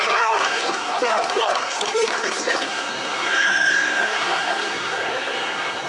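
Football stadium ambience: scattered shouts and voices from players and a sparse crowd. Midway through, a steady high-pitched tone is held for about two seconds.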